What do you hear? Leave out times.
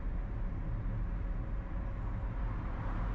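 Car cabin noise while driving at steady speed: a continuous low rumble of engine and tyres on the road, with a faint steady hum and a few mild swells as other traffic goes by.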